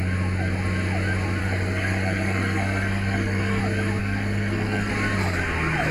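Fire engine running with its siren cycling rapidly up and down over a steady engine drone, heard from inside the cab. The engine's pitch drops about five and a half seconds in, as it slows or shifts.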